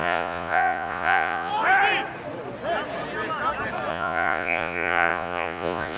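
Several men shouting short, high calls during open play in a rugby league game, the voices rising and falling in quick arcs.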